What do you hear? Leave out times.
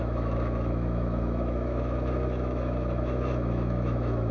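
Rock-crawler buggy's engine running under changing throttle, its pitch stepping up and down as it crawls.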